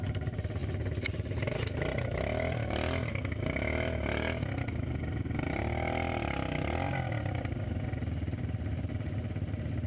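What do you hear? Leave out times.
Quad-bike (ATV) engines: one running steadily close by while another is revved up and down in repeated bursts as it claws up a steep dirt climb.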